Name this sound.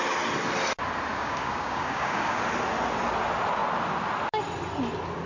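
traffic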